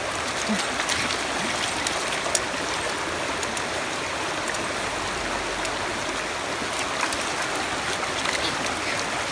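Shallow river water running steadily over stones and gravel.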